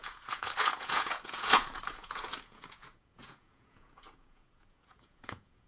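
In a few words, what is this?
card pack wrapper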